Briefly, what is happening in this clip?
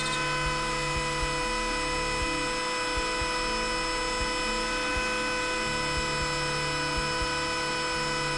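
Ryobi rotary tool station's flexible-shaft handpiece running at a steady high speed, a constant whine as its bit cuts out the visor opening of a helmet shell.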